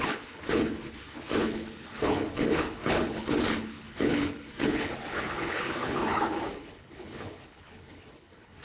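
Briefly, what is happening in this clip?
A metal slotted spoon scraping and clinking against an aluminium pan while cashew nuts and raisins fry in hot oil.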